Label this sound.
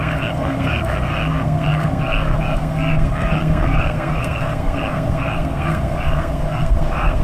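frog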